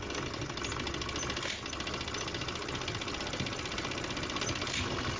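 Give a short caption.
Film projector running: a fast, even mechanical clatter.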